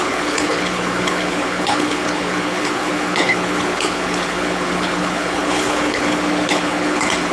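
Spoon clinking and scraping against a plate, with a dozen or so irregular light clicks, the sharpest in the last two seconds, over a steady low hum.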